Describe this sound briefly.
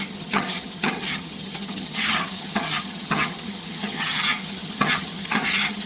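Chorizo sizzling on a Blackstone flat-top griddle while a metal spatula scrapes and chops against the griddle top in quick, repeated strokes.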